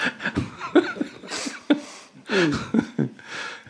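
Men laughing in short bursts of chuckles, with breathy gaps between them.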